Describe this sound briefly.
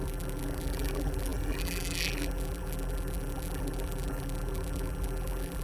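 Steady electrical mains hum in the sound system, a low drone with a ladder of higher overtones.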